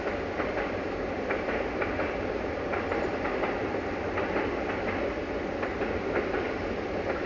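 A freight train running on the track, heard as a steady rumble with irregular light clicks of the wheels.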